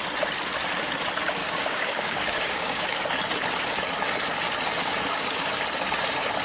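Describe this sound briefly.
Waterfall: water falling and splashing in a steady, unbroken rush.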